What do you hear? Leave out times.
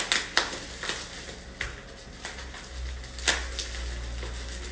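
Scissors cutting through plastic bubble wrap around a parcel: a series of irregular snips and crinkles.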